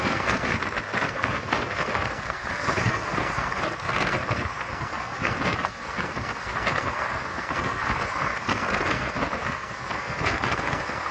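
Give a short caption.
Steady rushing noise of a vehicle in motion, loud and unbroken throughout.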